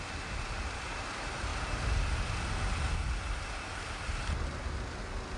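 Outdoor ambience of road traffic with wind rumbling on the camcorder microphone.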